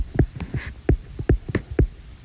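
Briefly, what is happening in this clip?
Apple Pencil tip tapping on an iPad's glass screen during handwriting.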